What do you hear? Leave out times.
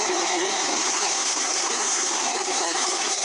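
Galotrax 300 tracked forestry mulcher running steadily at full speed while mulching brush and branches: a constant high hum over the dense noise of the machine's engine and the shredding.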